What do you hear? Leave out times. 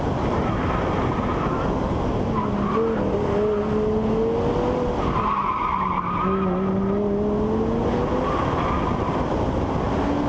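A car engine pulling up through the revs, its note climbing in long glides and dropping back several times as the driver shifts or lifts off, over a steady rush of wind and tyre hiss on a wet road.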